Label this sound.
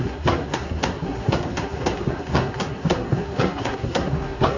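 wooden wheel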